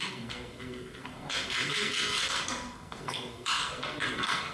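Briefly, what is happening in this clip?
Bolt and nut being handled and screwed into a 3D-printed plastic board. Quiet handling noise.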